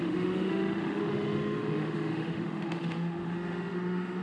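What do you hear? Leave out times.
A pack of Legends race cars running on the track, their Yamaha motorcycle engines revving up and down as they race past.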